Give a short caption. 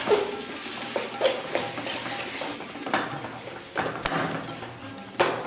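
A metal slotted spoon scraping and knocking against an aluminium kadai in irregular strokes as mashed potato filling is stirred and pressed, over a light sizzle from the pan on the flame.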